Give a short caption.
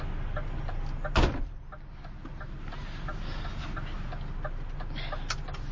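Heavy recovery truck's diesel engine idling steadily.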